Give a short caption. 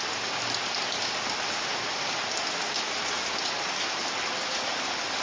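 Steady rain falling.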